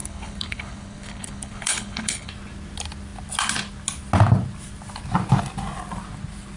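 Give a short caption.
Handling noise of MDF panels and a small speaker being fitted together with a hot glue gun on a tabletop: scattered knocks, clicks and scrapes.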